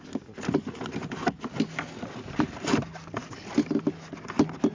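Irregular clicks, knocks and scraping of hands working parts into a car's plastic cabin air filter housing.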